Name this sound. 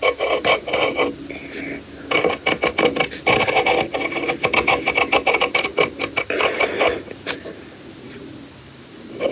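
pencil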